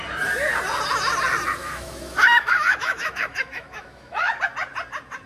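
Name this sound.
laughter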